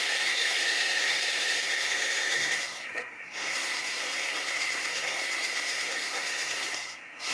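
Drive motor and gear train of a 1/14 LESU hydraulic RC road roller whining steadily as the raised wheels spin. It drops off briefly about two and a half seconds in and again near the end, and runs at a different pitch between the stops, as forward drive runs faster than reverse.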